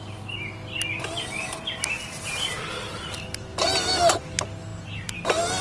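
Small electric motor of a Raceland 2.5-inch electric exhaust cutout whirring twice, each for about half a second, in the second half: the butterfly valve being driven one way by the remote and then back. Birds chirp before it.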